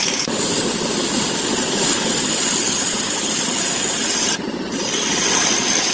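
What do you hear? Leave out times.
A wood lathe with a tool working against the spinning wood makes a continuous scraping hiss, broken by several short pauses.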